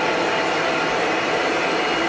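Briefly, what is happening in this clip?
Massey Ferguson tractor engine running steadily at road speed, heard from inside the cab, with a steady high whine over the engine note.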